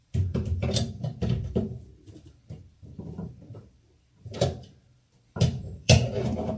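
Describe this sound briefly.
Irregular knocks, clicks and clatter of hands working with tools and plumbing fittings.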